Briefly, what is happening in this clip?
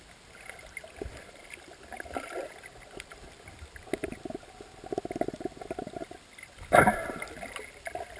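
Muffled underwater sound picked up through a GoPro's waterproof housing.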